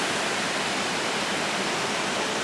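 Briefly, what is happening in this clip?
Waterfall and river water rushing, a steady dense roar.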